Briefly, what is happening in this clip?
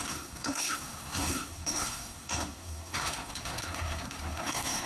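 Slotted steel spatula scraping and knocking against a kadhai as makhana (fox nuts) are stirred and turned in a little hot ghee, with a light sizzle beneath.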